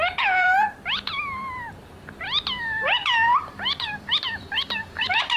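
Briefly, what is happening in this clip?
Indian ringneck parakeet (rose-ringed parakeet) calling.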